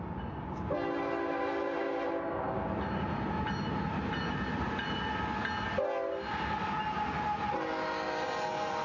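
BNSF freight train's diesel locomotives passing close by, engines running and wheels rumbling on the rails, sounding a multi-note air horn: a long blast about half a second in, a short one about five and a half seconds in, and another long blast starting near the end. With the long blast just before, this is the long-long-short-long grade-crossing signal.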